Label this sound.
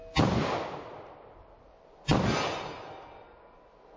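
gunshot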